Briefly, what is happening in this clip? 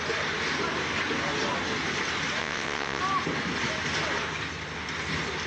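Continuous rumbling and crackling of concrete and rubble crumbling and falling as a cracked building's broken ground floor gives way during demolition, with indistinct voices in the background.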